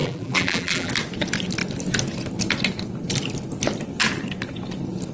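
Raw goat bones and meat being handled: a string of irregular sharp clicks and knocks with wet squelching, busiest in the first couple of seconds.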